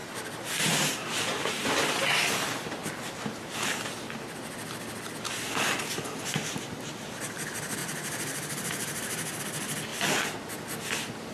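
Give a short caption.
Pencil scratching on drawing paper in short, irregular strokes, faint.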